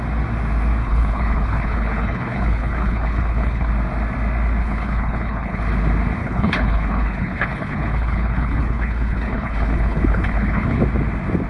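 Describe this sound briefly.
Heavy diesel engines of a wheel loader and dump truck running.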